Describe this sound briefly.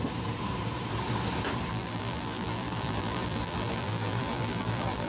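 Steady stove-top cooking noise as a thin mixture simmers in a wok, broken by a few sharp knocks of a metal ladle against the pan.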